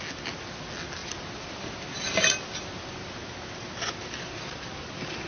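Machete blade cutting twine at a lashing on a wooden stick frame: a short scraping cut about halfway through, with a smaller scrape shortly after. Faint rustling and tapping of string and sticks around it.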